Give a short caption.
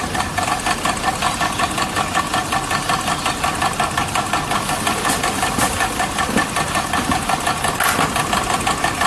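A small STARPOWER QX6 hot-air Stirling engine running steadily, its pistons and flywheel making a quick, even ticking clatter.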